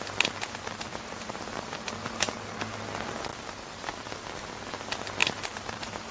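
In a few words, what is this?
rain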